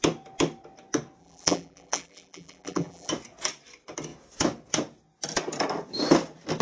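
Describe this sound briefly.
Ratchet and spanner working the bolts on a turbocharger's exhaust outlet elbow.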